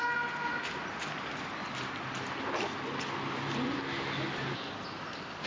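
City street traffic: a car horn held steadily, cutting off about one and a half seconds in, over constant traffic noise. A lower, wavering engine or vehicle sound follows in the middle of the stretch.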